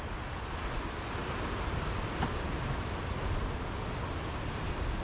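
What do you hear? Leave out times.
Wind buffeting the microphone with a low rumble, over the steady wash of surf on a beach.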